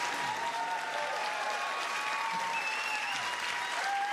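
Audience applauding steadily, with a few long, steady high tones held over the clapping that shift to new pitches now and then.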